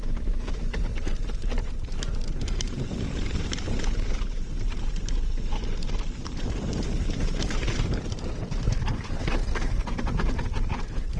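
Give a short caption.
Mountain bike riding down a rough cobblestone trail: tyres and frame rattling and knocking constantly over the stones, with wind buffeting the microphone.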